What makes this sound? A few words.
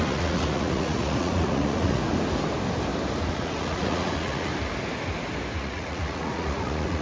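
ocean surf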